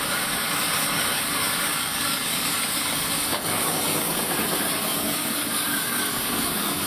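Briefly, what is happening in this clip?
Large sawmill band saw running steadily, its blade ripping a wooden slab lengthwise: a continuous hiss of sawing over a low hum from the machine.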